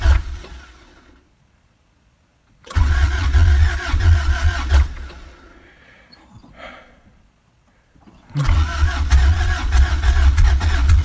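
Starter motor cranking a freshly installed Honda H23 2.3-litre four-cylinder engine in three separate bursts without it starting. It is turned over to build oil pressure before the first start.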